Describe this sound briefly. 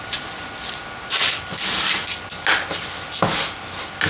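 Sheet of paper being slid and repositioned on a desk by a gloved hand.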